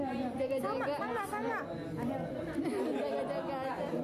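Speech only: two young women chattering, their voices overlapping.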